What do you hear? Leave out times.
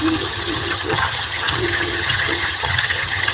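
Battered food deep-frying in hot oil in a deep pan: a steady sizzling crackle with scattered pops.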